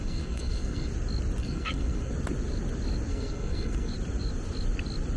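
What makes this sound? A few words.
insect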